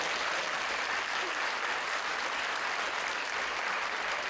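Theatre audience applauding, the clapping starting abruptly and then holding steady.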